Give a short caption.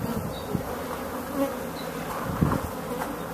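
Honeybees buzzing in a steady swarming drone close around the microphone.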